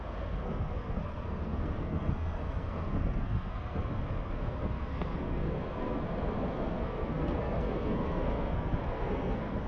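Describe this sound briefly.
Wind buffeting the camera microphone on a bicycle being ridden at speed, with a steady rumble of tyres on asphalt underneath.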